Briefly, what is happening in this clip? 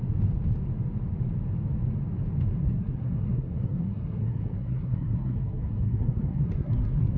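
Car noise heard from inside the cabin.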